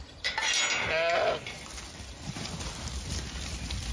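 A Zwartbles sheep gives one wavering bleat about a second in, just after a short sharp clatter. Then comes the low scuffle of the flock's hooves as the sheep run past.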